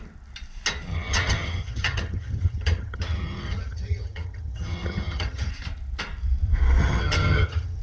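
Calf in a squeeze chute bawling, about four calls, each around a second long. A sharp knock right at the start is the loudest sound.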